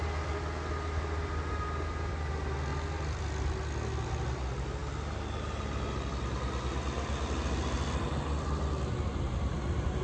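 Diesel engine of a Kubota M6040SU tractor running steadily with a low drone as it drives a rotary tiller through deep mud.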